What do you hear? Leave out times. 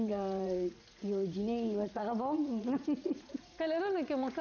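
Patties frying in a shallow pan of oil, a steady low sizzle heard in the gaps under a woman's voice, which is the loudest sound.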